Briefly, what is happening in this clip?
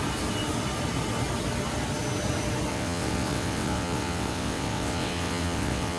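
Steady mechanical hum and rush of woodworking machinery running: a CNC point-to-point machining center with its dust extraction, with a faint steady tone through it.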